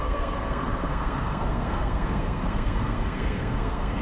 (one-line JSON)
{"title": "Saint Martin, Arlon, België - Saint Martin", "date": "2019-02-11 12:12:00", "description": "Sounds from inside the église Saint Martin", "latitude": "49.68", "longitude": "5.81", "altitude": "410", "timezone": "GMT+1"}